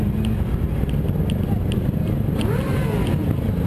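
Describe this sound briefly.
Motorcycle engines of a group ride at low speed, heard from a camera on one of the bikes: a steady engine rumble.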